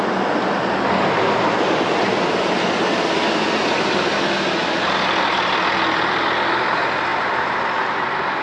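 A road vehicle's engine and tyres running close by with a low, steady hum. It is loudest about one and a half seconds in and slowly fades as the vehicle moves off.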